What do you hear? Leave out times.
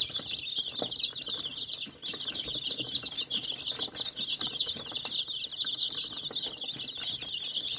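A brood of baby chicks peeping continuously, many high-pitched cheeps overlapping into a dense chorus.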